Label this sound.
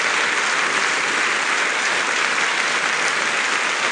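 audience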